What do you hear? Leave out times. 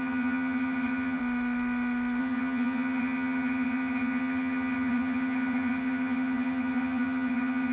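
Bixler v1.1 RC plane's electric pusher motor and propeller running at a steady cruise throttle in flight: a constant hum with higher overtones, unchanging in pitch, over a low wind rumble.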